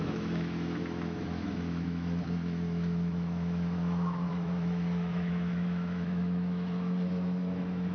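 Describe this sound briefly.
A Fiat 126 with a swapped-in Yamaha R1 inline-four motorcycle engine running at speed on the track, a loud, steady engine note.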